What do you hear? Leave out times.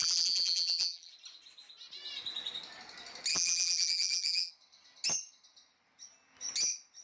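Fischer's lovebirds calling: rapid, shrill, high-pitched chirps.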